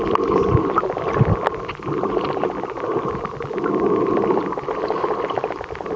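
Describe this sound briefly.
Underwater sound picked up by a camera held below the surface: gurgling water movement with irregular surges and bursts, over a steady two-tone hum.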